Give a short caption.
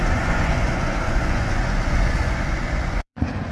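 Stagecoach double-decker and single-decker buses running past at close range in a city street, their engines rumbling over traffic noise.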